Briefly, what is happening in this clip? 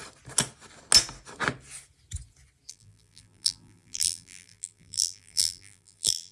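Brass magnetic slider fidget toy worked in the hand.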